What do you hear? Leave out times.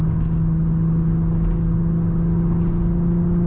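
Car engine and road rumble heard while driving at road speed. The engine note holds steady and creeps up slightly.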